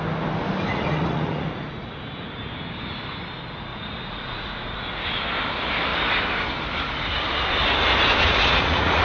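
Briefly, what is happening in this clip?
Boeing 747-400 landing.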